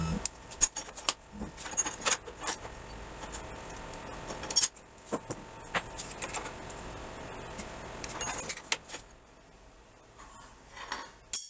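Steel collet wrenches clinking and clattering against each other and the router collet as a 3/4-inch core box bit is tightened into the table router. A brief motor hum at the very start is the router lift raising the collet. The clinks come thick and fast for most of the stretch, then only a few scattered ones near the end.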